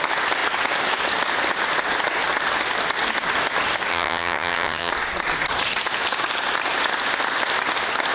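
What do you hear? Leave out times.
Audience applauding steadily, many hands clapping at an even level.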